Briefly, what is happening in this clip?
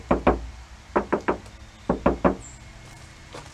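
Knuckles rapping on the outer skin of a BMW Z4's door, in quick groups of three and four knocks, as a test of how solid or hollow the door panel sounds.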